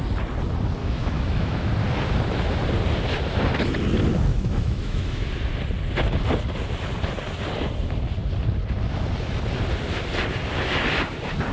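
Wind buffeting a GoPro Hero 7 Black's microphone as a snowboard runs fast down the slope, with the board hissing and scraping over the snow and brief louder scrapes now and then.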